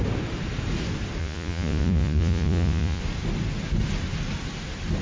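Thunderstorm: rolling thunder over steady rain, with fresh rumbles about two and four seconds in, dying down near the end.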